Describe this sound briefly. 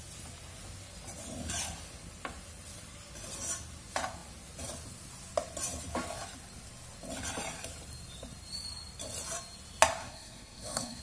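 Metal spatula stirring and tossing fried rice in a metal pan: irregular scrapes and clinks of metal on metal, with a few sharper knocks. Frying sizzles faintly underneath.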